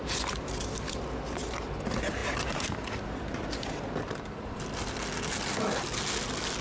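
Crinkling and rustling of packaging being handled: a foil knife sleeve and cardboard, then plastic bubble wrap in a storage tote, with irregular sharp crackles and a click about three and a half seconds in, over a low steady hum.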